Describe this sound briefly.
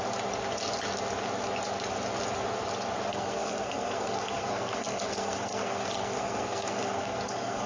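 Egg rolls frying in shallow oil in a frying pan: a steady sizzle and bubbling, with scattered small crackles and pops, over a steady low hum.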